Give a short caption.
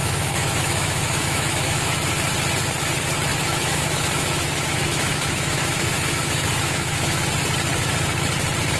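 Band sawmill running steadily with a low, even drone as it saws a teak log.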